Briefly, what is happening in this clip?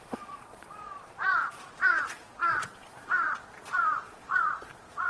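A crow cawing.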